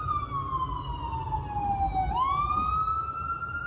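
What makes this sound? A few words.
siren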